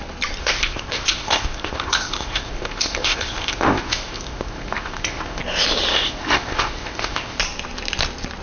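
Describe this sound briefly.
A person chewing and biting into boiled duck leg close to the microphone: a steady run of irregular mouth clicks and smacks.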